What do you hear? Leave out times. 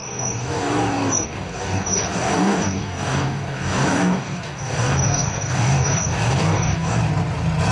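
An unlimited 4400-class rock-racing car's engine revving in uneven bursts, rising and falling again and again, as the car crawls down a steep boulder line.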